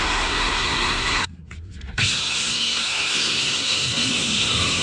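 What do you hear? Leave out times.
Angle grinder with a cut-off wheel running and cutting through a seized rear-subframe mounting bolt.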